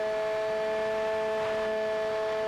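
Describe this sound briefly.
Electric motor and propeller of an RC airplane heard from the onboard camera in flight.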